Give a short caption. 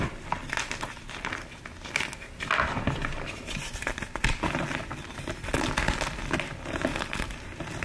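Green dyed pasted gym chalk blocks being crushed, crunching and crumbling in a steady run of crisp crackles.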